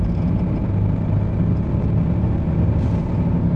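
Mercedes-Benz 4x4 expedition truck's diesel engine running steadily under way, heard from inside the cab as an even, low-pitched engine note.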